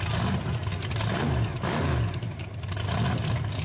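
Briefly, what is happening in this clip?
Supercharged big-cam drag-race V8 idling with a heavy, uneven lope.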